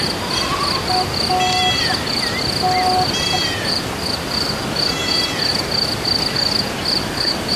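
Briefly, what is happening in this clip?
Insects chirring steadily in a high, rapidly pulsing note.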